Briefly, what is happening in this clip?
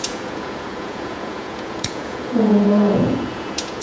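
Pliers cutting and stripping a wire.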